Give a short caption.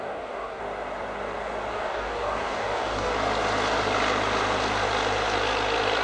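SU42 diesel locomotive approaching with its passenger train.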